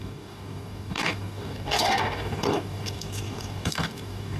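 Four short, sharp clicks and knocks over a few seconds: metal tweezers and a small model-train motor being handled and set down on a bench cutting mat.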